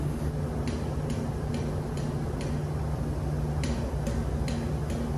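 Steady low hum of ship engine-room machinery, with a regular light clicking about twice a second starting about half a second in and pausing briefly midway.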